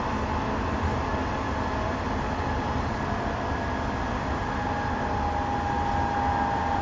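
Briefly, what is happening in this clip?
Hanshin 1000 series electric train running, heard from inside the car: a steady rumble of wheels on the rails, with a faint whine that drifts slightly in pitch.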